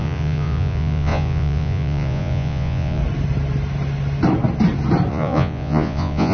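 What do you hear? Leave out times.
Bobcat E85 excavator's diesel engine running steadily as the machine tracks around, its travel alarm beeping repeatedly in stretches.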